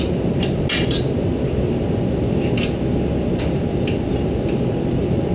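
A few light clicks and taps of metal and rubber parts being handled, the loudest about half a second in, as a rubber fuel line is tucked in behind a small engine's flywheel and its sheet-metal shield. A steady low hum runs underneath.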